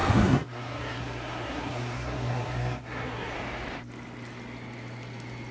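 Wind buffeting the microphone: a loud rumbling gust for the first half-second, then a steadier windy hiss over a constant low hum that drops in level at about three and four seconds in.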